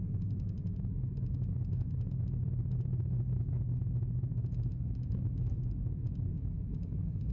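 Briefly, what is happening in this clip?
Steady low rumble of a car driving along a road, heard from inside its cabin.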